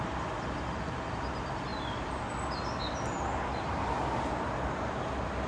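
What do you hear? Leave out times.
Steady low outdoor background rumble.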